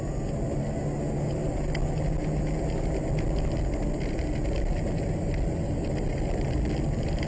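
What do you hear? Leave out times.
Car driving at speed, heard from inside the cabin: a loud, steady low rumble of engine and road noise.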